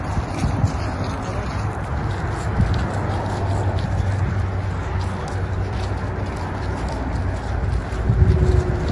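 Crowd chatter and murmur with a steady low hum, broken by scattered dull thumps and knocks that bunch together and get louder about eight and a half seconds in.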